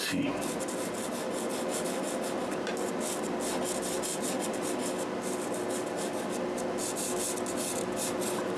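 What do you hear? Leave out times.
CarbOthello chalk pastel pencil scratching over textured paper in runs of quick hatching strokes, over a steady low hum.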